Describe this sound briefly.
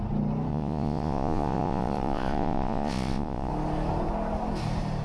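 Rally car engine heard from inside the stripped, caged cabin, pulling hard.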